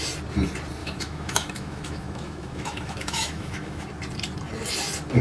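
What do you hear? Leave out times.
Eating utensils clinking and tapping against bowls and plates during a meal: irregular light clicks scattered throughout.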